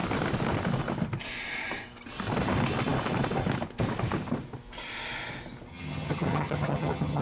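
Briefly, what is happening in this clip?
Air sponsons of a folding kayak's hull being filled by mouth through an inflation hose.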